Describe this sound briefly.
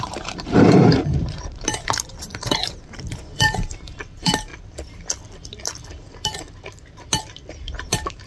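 Close-miked chewing of a kebab wrap: many short, sharp mouth clicks at an irregular pace.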